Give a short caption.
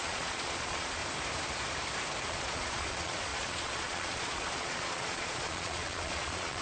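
Steady rain, an even hiss of rainfall with no breaks or changes.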